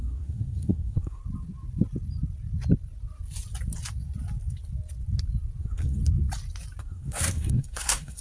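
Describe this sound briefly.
Wind buffeting a phone's microphone, a steady low rumble, with irregular crunches and rustles of footsteps through grass and undergrowth as the person walks.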